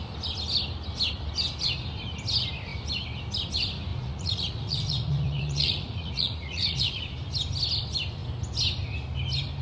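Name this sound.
bird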